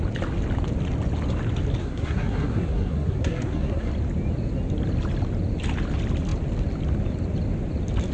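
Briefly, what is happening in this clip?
Irregular splashing in shallow water as a hooked fish is fought and pulled in to the shore, over a steady low rumble.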